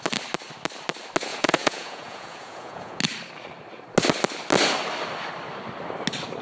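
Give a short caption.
Cosmic 'Flaming Phoenix' multi-shot firework cake firing.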